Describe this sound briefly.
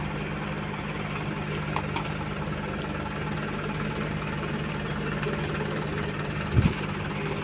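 Diesel engines of an asphalt paver and the dump truck feeding it, running steadily with a low, even hum.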